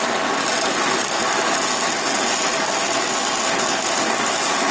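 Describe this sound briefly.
Stick-welding (SMAW) arc from a 1/8-inch E6010 electrode at about 79 amps, running the open root pass on a steel pipe joint: a steady, dense crackling sizzle.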